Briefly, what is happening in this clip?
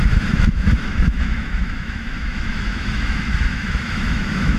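Salomon Rocker II skis sliding and carving on groomed snow, a rough scraping hiss, with wind rumbling on the microphone.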